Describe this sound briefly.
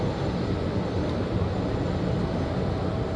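Boeing 777-9 airliner with its two General Electric GE9X turbofans flying past: steady, even jet engine noise.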